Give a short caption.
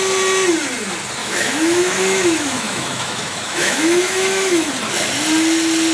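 A Märklin model train running on the track.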